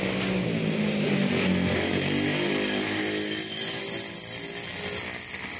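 A motor vehicle's engine running close by, its note rising and then falling over a few seconds.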